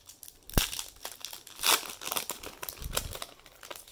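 Crinkling of a trading card pack wrapper as cards are handled and pulled out, with a sharp click about a second in.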